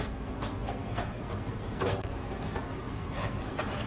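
Hand tools working on the exhaust under a lifted car: irregular metallic clanks and clicks, several in a few seconds, over a steady low rumble of shop noise.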